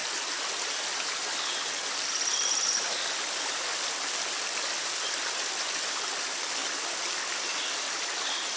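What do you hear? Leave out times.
A shallow woodland stream flowing over rocks: a steady, even rush of running water, with a few brief high notes over it.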